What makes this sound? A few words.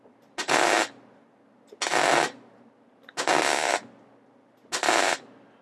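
welder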